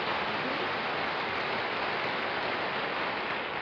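Studio audience applauding, a steady round of clapping.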